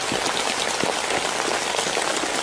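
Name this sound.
rain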